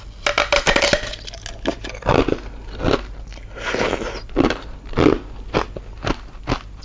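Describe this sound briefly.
Teeth biting and chewing thin-walled hollow ice shaped like a drinking glass: a dense, irregular run of sharp crunches and cracks as pieces of the ice wall snap off and are ground between the teeth.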